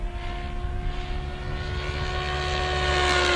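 Henseleit radio-controlled model helicopter making a fast pass. Its rotor-and-motor whine grows louder, then drops in pitch near the end as it goes by. Wind buffets the microphone at the start.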